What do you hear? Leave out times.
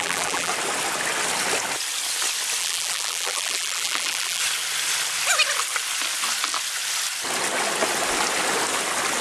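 A shallow creek running over mossy rocks, a steady rush of water.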